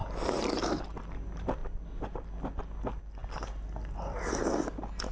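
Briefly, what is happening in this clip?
Close-miked chewing of chewy food: dense small crackling clicks throughout, with a few longer, louder wet slurping sounds, over a steady low hum.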